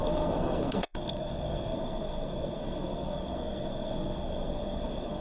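Engine and road noise inside a moving camper van's cabin, a steady rumble. Two sharp clicks come about half a second in, the sound cuts out for an instant just after, then the rumble goes on a little quieter.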